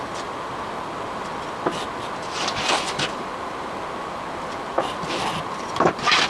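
Pencil scratching across plywood as a wooden beam compass is swung to draw an arc, with several light knocks and clicks from handling the wood. Near the end, a sharp click as a metal ruler is laid on the sheet.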